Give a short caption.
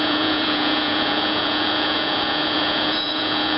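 Avantec EM90 milling cutter machining the webs of a steel crankshaft on a CNC machine: steady, loud metal-cutting noise with a constant hum from the spindle.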